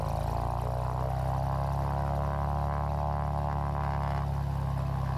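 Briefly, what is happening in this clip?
Single-engine Cessna's piston engine and propeller heard from inside the cabin, running at low power.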